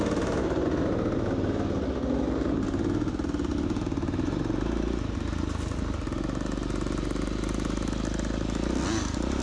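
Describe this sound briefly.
Dirt bike engines running while being ridden off-road, the engine note rising and falling with the throttle.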